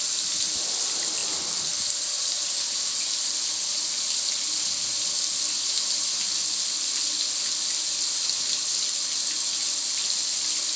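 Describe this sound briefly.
Garden hose spraying water onto the metal lid and control panel of a gas grill: a steady hiss of spray and splashing water.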